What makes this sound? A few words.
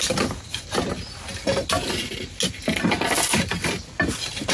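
handling noise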